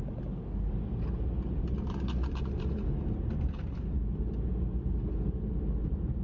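Steady low road and engine rumble heard from inside the cabin of a moving Mercedes-Benz car. About one and a half to two and a half seconds in, a short patter of small clicks.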